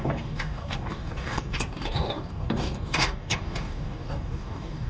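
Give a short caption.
Irregular knocks, clanks and rattles as a tarp is stretched and fastened over a roll-off dumpster.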